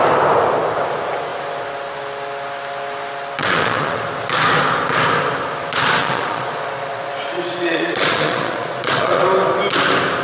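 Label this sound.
basketball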